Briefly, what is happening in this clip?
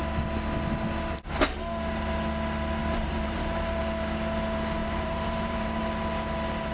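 A railway track maintenance machine running steadily, with a constant whine over its engine noise and a few sharp metallic clanks.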